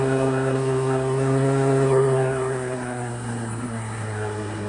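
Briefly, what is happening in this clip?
Electric motor and propeller of a radio-controlled Corsair F4U model, heard from on board, giving a steady humming whine.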